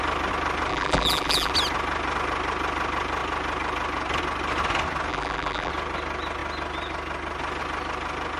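Diesel tractor engine idling steadily with a rapid, even knock. Short high chirps come briefly about one and a half seconds in and again near the end.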